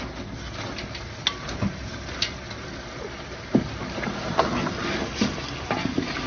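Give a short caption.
A wooden spoon stirring and scraping in a large steel cooking pot as beef pieces are tipped in from a smaller metal pot, giving irregular clicks and knocks of metal and wood over a faint hiss of cooking.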